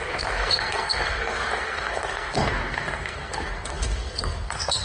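Table tennis ball being played in a rally: quick sharp clicks of the plastic ball off the rackets and the table, several with a short high ping. There is a single heavier thud about two and a half seconds in, then another run of clicks near the end.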